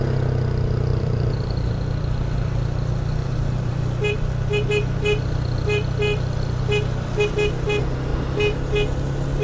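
Honda 160 single-cylinder motorcycle engine running steadily while riding. From about three and a half seconds in, it is joined by a series of short, same-pitched horn beeps, many in quick pairs.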